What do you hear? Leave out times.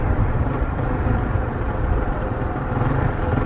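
Motorcycle engine under way, pulling up through the gears.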